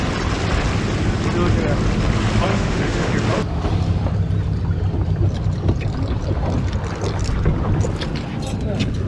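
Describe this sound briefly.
Boat engine idling, a steady low hum under wind and water noise.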